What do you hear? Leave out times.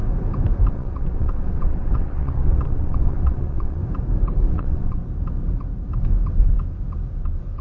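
Car driving, with steady low road and engine rumble throughout.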